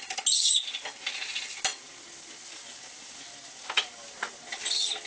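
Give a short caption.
Food sizzling in a pan on a gas stove while a utensil stirs it, scraping and clinking against the pan many times.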